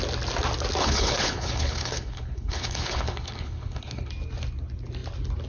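Plastic bag packaging rustling and crinkling as it is handled and opened, in irregular crackles that are busiest in the first second and a half and then settle to a softer rustle.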